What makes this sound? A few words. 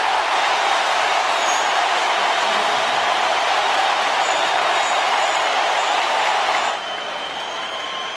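crowd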